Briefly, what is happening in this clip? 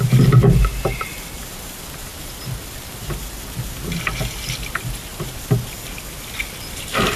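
Handling noises in a fishing kayak while an angler reels in a fish and readies a landing net: scattered light clicks and ticks and a few dull low thumps.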